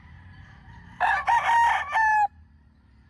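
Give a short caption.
Gamefowl roosters crowing one after another.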